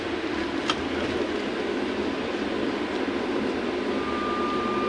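Cabin noise inside a VMZ-5298-20 trolleybus on the move: a steady rumble, with a sharp click about a second in and a steady high tone that comes in about four seconds in.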